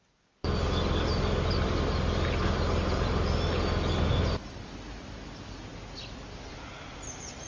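Outdoor field ambience with small birds chirping. A loud steady rumbling noise cuts in about half a second in and drops suddenly to a quieter background about four and a half seconds in, where the high bird chirps stand out more.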